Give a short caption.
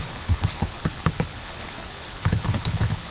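Typing on a computer keyboard.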